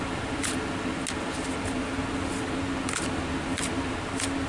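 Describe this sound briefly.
A tarot deck being shuffled by hand.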